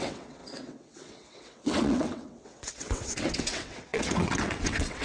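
Irregular bursts of shuffling and scraping as a person crawls through a tight rock passage in a cave, with clothing and body rubbing against the rock. The sound grows more continuous near the end.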